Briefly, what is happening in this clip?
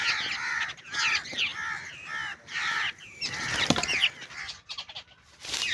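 A flock of babblers chattering.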